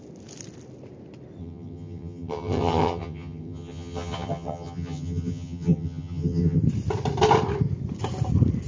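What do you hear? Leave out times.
A straw broom sweeping a concrete step in a run of short brushing strokes, while dishes clink and water splashes in a plastic basin as they are washed.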